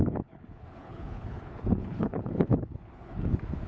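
Wind buffeting the microphone of a handheld camera in irregular low gusts, with a few knocks.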